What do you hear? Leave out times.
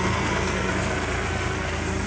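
Sonalika DI-47 RX 4WD tractor's diesel engine running steadily while pulling a rotavator through flooded mud.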